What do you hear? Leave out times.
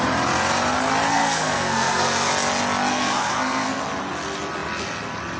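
Drag-racing car's engine idling.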